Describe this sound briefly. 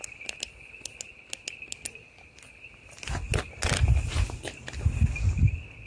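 Crickets trilling in a steady high-pitched chorus.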